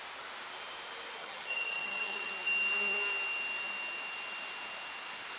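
Steady, high-pitched chorus of singing insects, with a thin, even tone joining in about one and a half seconds in and fading out near the end.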